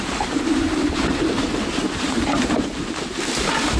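Outrider Coyote electric 4WD ATV moving off-trail through the woods: a steady low hum from its drive, with scattered sharp cracks and snaps of sticks and leaf litter under the tyres.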